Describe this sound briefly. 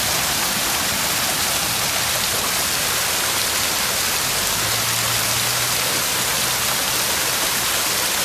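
Water falling in thin streams and sheets over an artificial rock waterfall fountain and splashing into the pool below: a steady hiss of falling water.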